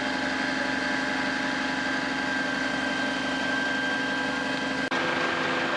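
Fire truck engines idling steadily, with a high steady whine over the hum. About four and a half seconds in, a brief dropout and a switch to a second idling engine with a slightly different tone.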